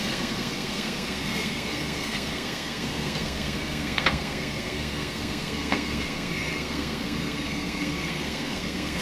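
Steady low hum and rumble of running machinery in a laundry room, with a couple of faint clicks about halfway through.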